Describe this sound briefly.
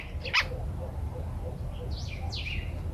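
Chalchalero singing.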